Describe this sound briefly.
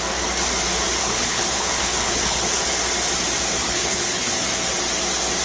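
Nakamura-Tome WT-300 CNC turning/milling center running: a steady machine hum and hiss with a thin, steady whine over it.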